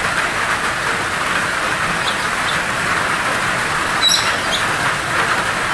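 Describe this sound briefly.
Steady rain falling on tree leaves, an even hiss.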